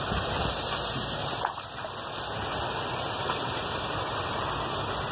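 Steady hiss of a creek's flowing water, with a single sharp click about one and a half seconds in and a fainter one near the end.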